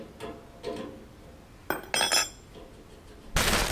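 Handling of a clip-on gas regulator and its hose: a sharp metallic clink with brief ringing about two seconds in, then a burst of plastic packaging rustling near the end.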